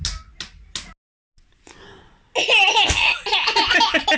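A baby clapping a few times with small hands; then, after a brief gap, a baby laughing in loud, high-pitched giggles.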